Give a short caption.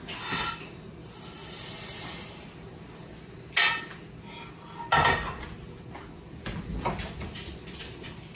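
Cookware handled at the stove as toasted rice goes from a frying pan into a pot of broth.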